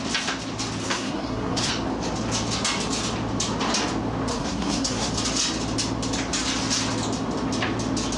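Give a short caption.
Fishing boat's engine and deck machinery running steadily, with a continual clatter of net gear and fish being handled as a gillnet is hauled and picked.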